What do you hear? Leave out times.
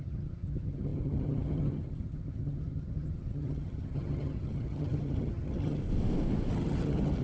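Wind buffeting a pole-held action camera's microphone in tandem paraglider flight: a steady low rumble.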